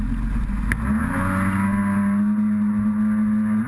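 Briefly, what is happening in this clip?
Kawasaki SX-R 800 stand-up jet ski's two-stroke twin engine running hard and steady, its pitch dipping briefly and climbing back several times as the throttle is eased and reopened.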